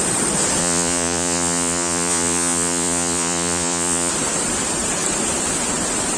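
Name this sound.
stream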